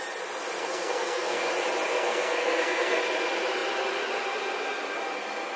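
FS E464 electric locomotive pulling away at low speed: a steady rushing noise with a faint hum, fading slowly over the last few seconds as it moves off.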